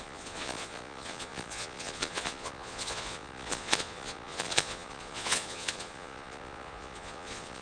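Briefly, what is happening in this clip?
Black plastic stretch wrap on a cargo pallet crackling and crinkling as it is handled and pulled, a run of sharp irregular crackles over a steady low hum.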